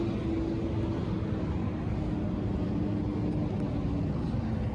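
An engine running steadily, with a steady hum that fades about two-thirds of the way through.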